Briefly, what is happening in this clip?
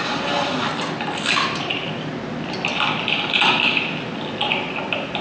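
Wet, squelchy food and liquid sounds, dripping and crackling over a steady hiss, played back by a sound-art noise machine.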